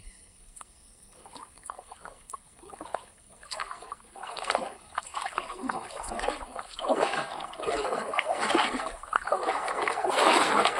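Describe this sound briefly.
Water splashing and dripping as a cast net is hauled out of a lake.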